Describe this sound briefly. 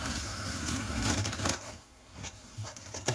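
A cardboard box being cut and torn open by hand: a fast run of clicks, scrapes and rustling.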